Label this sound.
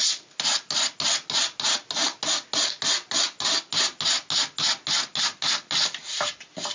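sandpaper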